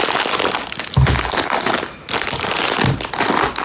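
Plastic snack wrappers and a gift bag crinkling and rustling as they are handled, in irregular bursts. There is a soft knock about a second in and a short pause near the middle.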